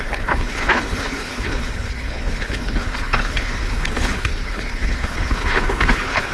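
Mountain bike riding fast down a dirt trail: wind buffeting the microphone with a low rumble, tyres rolling on dirt, and scattered sharp clicks and rattles from the bike as it hits bumps.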